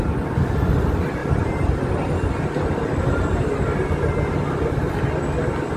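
Steady low rumble of a tugboat's diesel engines working to pull a container ship off its berth.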